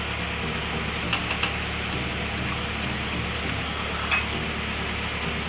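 Silicone spatula stirring thick curry gravy in a kadai, knocking lightly against the pan a few times, the loudest knock about three and a half seconds in, over a steady hiss.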